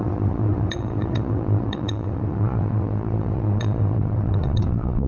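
A steel wheel-balancer adapter plate and its studs clinking lightly several times as it is handled, over a steady low hum.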